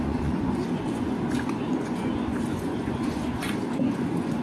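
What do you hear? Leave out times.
Scattered light clicks and scrapes of fingers against a stainless steel plate while rice is eaten by hand.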